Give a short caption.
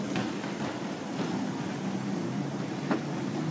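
Battery-powered toy car running, a steady whirring rattle with scattered clicks and knocks from its motor and wheels.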